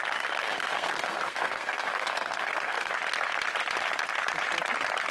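A crowd of guests applauding, many hands clapping steadily.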